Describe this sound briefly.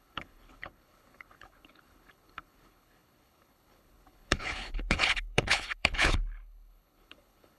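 A paddle knocking and scraping against a plastic kayak hull, with some water swishing.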